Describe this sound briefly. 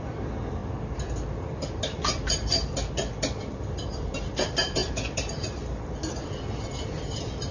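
Wire whisk beating eggs in a glass bowl.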